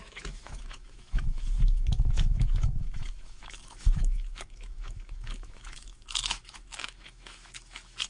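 Close-miked chewing and crunching of food, with many small wet mouth clicks. A deep muffled rumble comes about a second in and lasts about two seconds, with a louder crunch near the end.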